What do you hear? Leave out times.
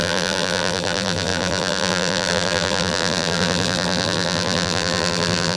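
Small flame-licker (vacuum) engine running steadily, its valve and piston making a fast, even clatter of rapid clicks.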